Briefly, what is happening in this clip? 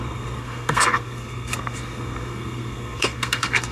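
Plastic wrapping and cardboard packaging rustling and crinkling as they are handled during an unboxing, in irregular bursts with a few sharp clicks and taps from the box. A steady low hum runs underneath.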